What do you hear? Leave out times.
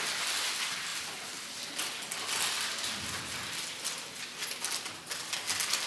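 A classroom of middle-school students talking over one another.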